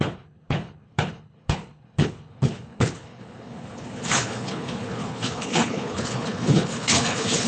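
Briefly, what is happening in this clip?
Drywall being cut open and broken out of a wall by hand.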